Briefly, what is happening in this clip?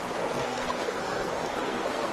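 Steady rush of a warm hot-spring stream running down a series of small waterfalls.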